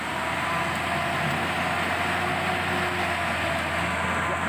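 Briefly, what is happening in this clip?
Engine of an old 4x4 pickup running hard at high revs as it struggles up a slippery dirt slope.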